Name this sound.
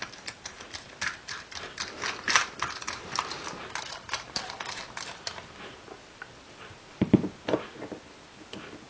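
nut and screw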